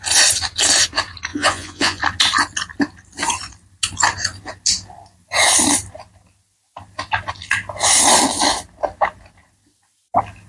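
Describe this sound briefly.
Close-miked eating of black noodles and boiled mustard greens: wet slurps and chewing come in loud bursts with short pauses.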